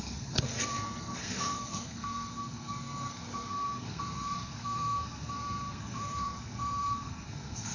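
Garbage truck's reversing alarm beeping at one steady pitch, about one and a half beeps a second, stopping near the end, over the faint low rumble of its engine.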